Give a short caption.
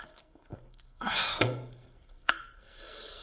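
Mouth sounds of a man drinking from a glass mug: small gulping clicks.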